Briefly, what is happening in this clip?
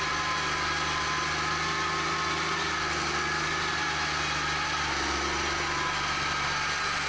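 Case IH Magnum 310 tractor's six-cylinder diesel engine running steadily while the tractor drives along, heard close to its vertical exhaust stack, with a thin whine above the engine note.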